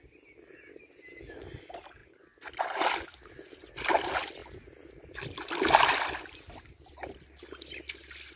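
Water splashing at the side of a boat as a hooked fish is landed with a landing net: three splashes about a second apart, near the middle, over a faint background of lapping water.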